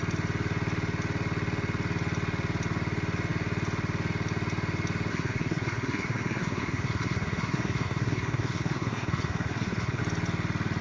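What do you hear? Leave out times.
A small engine running steadily.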